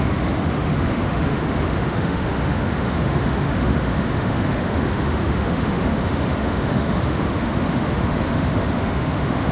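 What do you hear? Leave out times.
Creek waterfall with water rushing steadily over rocks and rapids, a dense, even noise with no breaks.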